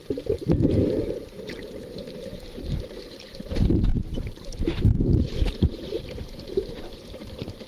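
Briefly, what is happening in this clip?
Muffled underwater sloshing and bubbling, heard through a camera held under the surface, with irregular surges and a few knocks as swimmers kick close by.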